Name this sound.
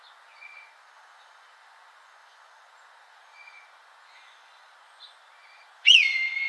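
red-tailed hawk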